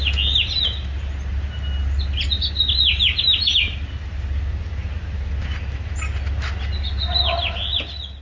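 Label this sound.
bird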